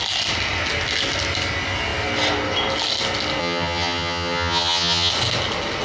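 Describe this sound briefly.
Someone biting and chewing crunchy noodles in the mouth.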